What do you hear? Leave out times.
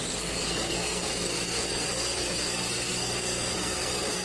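Blender motor running to puree soup into baby food, with a steady high whine.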